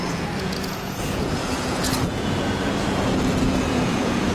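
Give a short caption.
Bus engine running and street traffic noise, heard from the open upper deck of a sightseeing bus.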